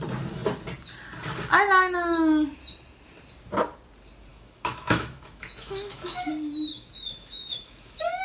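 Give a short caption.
A pet animal calling again and again.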